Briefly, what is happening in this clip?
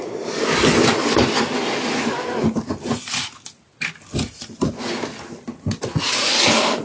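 Cardboard LEGO advent calendar boxes being handled and slid across a table: scraping and rustling with scattered knocks.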